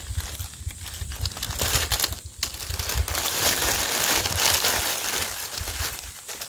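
Dry fallen leaves rustling and crackling as someone moves and reaches through the leaf litter. The rustling builds after a second or so, is loudest in the middle, and dies down near the end.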